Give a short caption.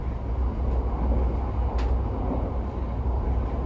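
Pesa EN97 electric multiple unit running at speed, heard from inside the passenger car.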